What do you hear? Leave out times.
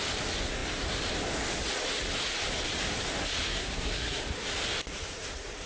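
Category 2 Hurricane Sally's eyewall wind blowing hard, with driving rain: a loud rushing hiss that swells in gusts, and a low rumble from the wind buffeting the microphone.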